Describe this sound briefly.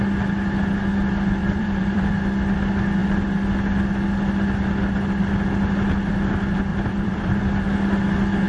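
Boat motor running at a steady speed while underway, one even hum with a constant pitch.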